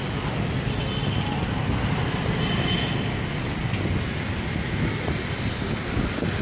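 Steady rumble of vehicle traffic crossing a bridge, with a few sharp knocks near the end.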